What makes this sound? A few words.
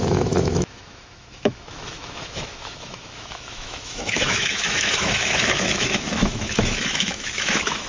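pouring water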